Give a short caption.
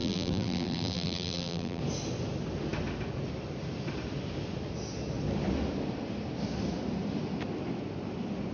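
Cabin noise of an MTR K-train metro train under way: a steady rumble of wheels on the rails.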